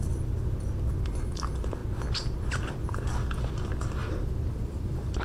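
Small folding knives and a folding corkscrew tool handled in the hands: scattered light metal clicks, clinks and short scrapes, the sharpest click about two seconds in, over a low steady hum.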